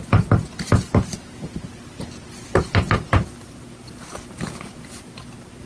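Clear acrylic stamp block tapped repeatedly on an ink pad to ink a greeting stamp: a run of five quick knocks, then a pause and a second run of four.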